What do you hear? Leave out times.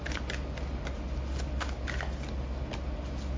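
A deck of oracle cards shuffled by hand: a run of quick, irregular card flicks and taps.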